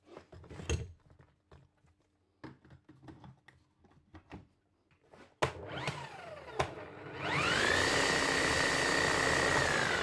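Bosch GSH 11 E electric demolition hammer handled with a few knocks and clicks, then switched on: its motor spins up to a steady high whine for a couple of seconds and winds down with falling pitch near the end. The machine is no longer hammering, the sign of a worn hammer mechanism that needs a service kit.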